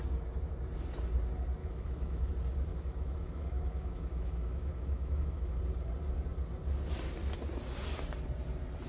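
Scania P truck's diesel engine idling steadily, a low rumble heard from inside the cab, with a few brief rustles and knocks of the camera being handled.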